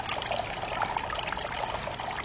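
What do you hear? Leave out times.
Small garden fountain's water trickling and splashing steadily.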